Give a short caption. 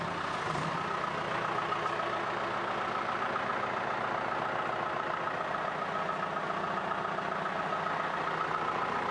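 1998 John Deere 310E backhoe's four-cylinder diesel engine idling steadily.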